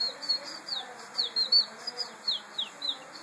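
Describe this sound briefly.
A bird singing.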